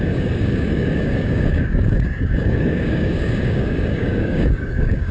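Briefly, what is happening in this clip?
Airflow buffeting a GoPro's microphone during paraglider flight: a loud, gusty, low rushing noise, with a faint thin high tone held steadily throughout.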